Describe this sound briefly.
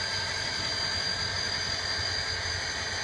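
Recorded diesel engine sound from the onboard speaker of an Athearn RTR HO-scale SD40R model locomotive, running steadily and fading slowly as the engine moves away. The model hopper cars roll along the track in the background.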